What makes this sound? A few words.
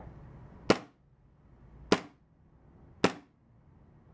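gunshot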